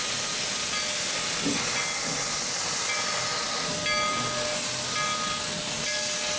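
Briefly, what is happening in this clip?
Narrow-gauge steam locomotive, Rio Grande No. 340, hissing loudly and steadily as it vents clouds of steam.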